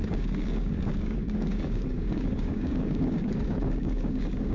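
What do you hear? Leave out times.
Steady wind roar buffeting the microphone of a camera on a moving mountain bike, with scattered small rattles and clicks.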